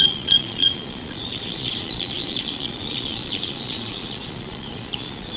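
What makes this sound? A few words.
bird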